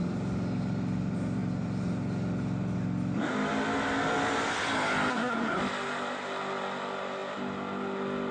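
Drag-racing street car's engine held at steady revs on the starting line, then launching about three and a half seconds in: a sudden loud burst as the car pulls away down the strip, the engine note climbing and stepping up through the gears as it draws off.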